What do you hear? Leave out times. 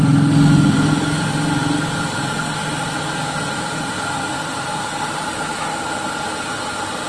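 Steady roar of a gas stove burner under an iron-plate wok that is being heated to burn off its paint coating for seasoning.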